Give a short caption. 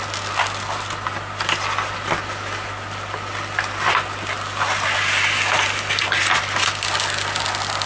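Paper cover sheet of a diamond painting canvas rustling and crinkling under the hands as part of it is lifted back.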